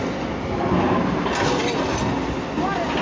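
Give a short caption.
Long-reach Sumitomo demolition excavators tearing into a concrete building: diesel engines running steadily, with repeated crunching and clattering of broken concrete and rebar and falling debris throughout.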